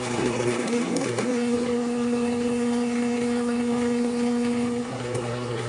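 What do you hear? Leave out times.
Metal lathe running while a twist drill fed from the tailstock bores through a metal part spinning in the four-jaw chuck, enlarging the hole toward tapping-drill size. A steady machine hum.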